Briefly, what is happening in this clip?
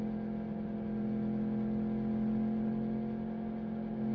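Yamaha MT-10's crossplane inline-four engine pulling along under throttle while riding.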